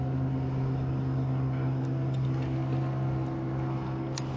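Motorboat engine running with a steady low hum, neither rising nor falling. A single sharp click sounds about four seconds in.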